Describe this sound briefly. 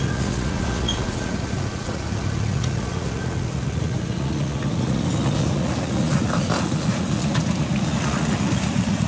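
Off-road vehicle engine running at low revs while crawling over boulders: a steady, pulsing low rumble that swells a little now and then, with a thin high whine over it at times.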